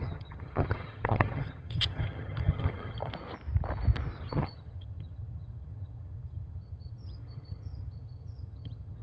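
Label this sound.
footsteps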